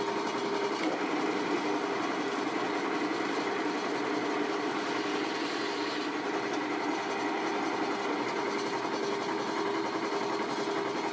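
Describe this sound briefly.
Electric drill press running steadily, a constant machine hum with a few fixed tones.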